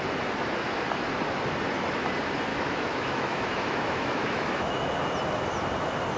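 Train running, heard from inside the carriage: a steady rushing noise that starts suddenly just after the beginning, with a faint high whine joining about four and a half seconds in.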